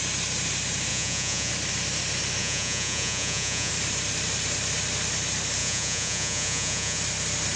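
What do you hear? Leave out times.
Vertical band sawmill running steadily, with its drive humming under the noise of the blade as it rips a large albasia log lengthwise.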